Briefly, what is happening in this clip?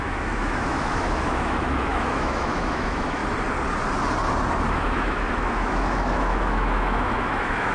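Road and traffic noise recorded from a moving vehicle in city traffic.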